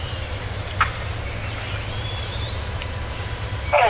Wharton State Forest, NJ, USA - Bogs of Friendship, Part Three
Dawn settles in along a quiet bog in Friendship.
Chatsworth, NJ, USA, 30 July 2007